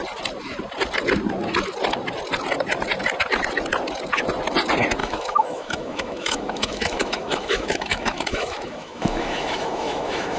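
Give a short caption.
Knife blade shaving and scraping a wooden stick.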